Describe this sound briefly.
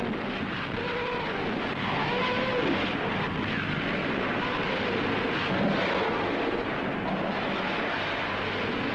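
Katyusha rocket launchers firing a salvo.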